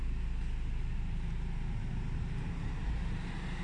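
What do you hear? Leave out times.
Lotus Elise S2 engine idling steadily, a loud, even low exhaust hum heard right at the twin tailpipes.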